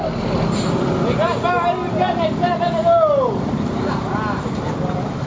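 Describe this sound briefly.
Men calling out repeatedly, their voices rising and falling, over the steady low running of a Hino truck's diesel engine labouring on a steep uphill hairpin.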